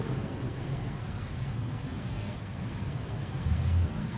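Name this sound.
vehicle engine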